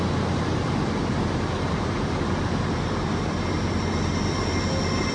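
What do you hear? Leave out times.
A train running steadily close by: a low engine drone over a rumble of rail noise that holds at one level throughout.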